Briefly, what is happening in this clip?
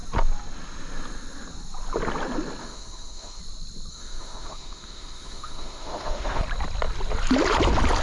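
Stream water splashing and sloshing in irregular bursts as a hooked brown trout is played toward the net.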